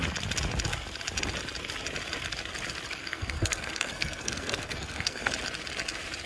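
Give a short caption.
Wind rushing over the microphone of a moving bicycle, over a steady road-noise hiss.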